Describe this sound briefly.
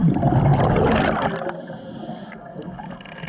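Scuba diver breathing through a regulator underwater.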